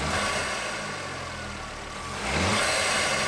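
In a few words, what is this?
car engine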